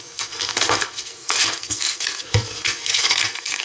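Hands working open a clear plastic clamshell case around a memory module: a quick, irregular run of sharp plastic clicks and snaps, with rustling handling noise in between.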